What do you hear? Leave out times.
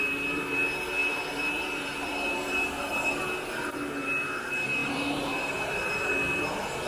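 Bagged upright vacuum cleaner running over carpet. It makes a steady high motor whine over a rush of air that swells and fades as it is pushed back and forth on repeat passes.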